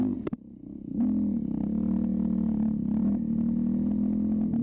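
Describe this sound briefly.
Motorcycle engine running under way, its note shifting up and down.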